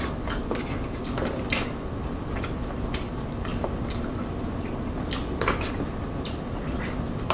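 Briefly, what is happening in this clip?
Close-miked chewing of baked mostaccioli pasta: soft wet mouth sounds and smacks, with scattered short clicks as a fork digs into the plastic takeout tray.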